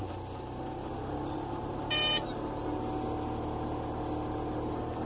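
Car engine running steadily, heard from inside the moving car, with a brief horn toot about two seconds in.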